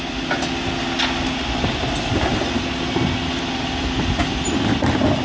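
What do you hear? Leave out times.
Refuse truck running with a steady hum while wheelie bins are rolled across the road and tipped by the bin lifts into the hopper, with plastic rattles and clattering knocks.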